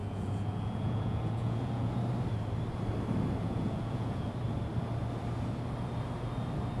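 Motorcycle engine running steadily at cruising speed, with wind and road rush on the bike-mounted camera's microphone.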